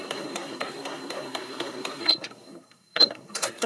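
Janome Skyline 6 computerized sewing machine stitching steadily until a little past two seconds in, then stopping. Two short high beeps follow about a second apart, with a few mechanical clicks after the second.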